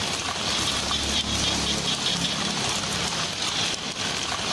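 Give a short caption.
Heavy rain drumming steadily on a tin roof, a dense patter. A low rumble of thunder swells and fades several times underneath it.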